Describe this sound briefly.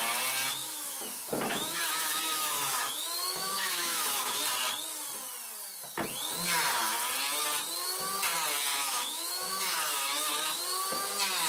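Handheld electric power planer shaving down a wooden hurley blank in quick repeated passes, its motor pitch sagging as each cut bites and rising again between strokes.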